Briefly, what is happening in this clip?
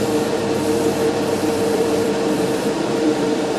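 Airbrush spraying thinned flat clear lacquer: a steady hiss of air and paint over the constant hum of its compressor.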